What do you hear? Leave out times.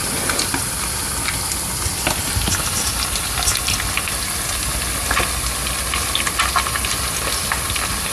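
Eggs frying in butter in a copper pan over a low wood fire.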